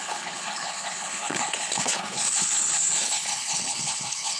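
Battery-powered TrackMaster toy train running on plastic track: a steady running noise with light, regular clicking, and a cluster of louder plastic clacks and rattles about one and a half to two seconds in.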